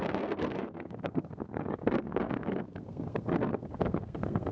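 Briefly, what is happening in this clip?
Strong wind buffeting the microphone in gusts, over the W12 engine of a Bentley Continental GTC revving as the all-wheel-drive car slides through snow doing donuts.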